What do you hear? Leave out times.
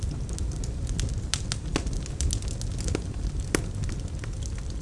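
Open fire burning, fading in from silence into a steady low rumble with many sharp, irregular crackles and pops.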